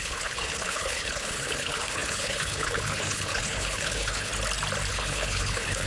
Bubbling waterfall, small stream, Údolní, Praha, Czechia - Bubbling waterfall, small hillside stream
This small stream runs from the top of hill near here to the river Vlatava. Through Branik town it flows out of sight or hearing in pipes underground. But here it still tumbles down the steep hillside. In two places it slows to form dark ponds amongst the trees where sometimes visited by a couple of mallard ducks. This waterfall is just above the lower pond and makes a nice bubbly contrast to the constant traffic noise of the area.
Praha, Česko, 6 April 2022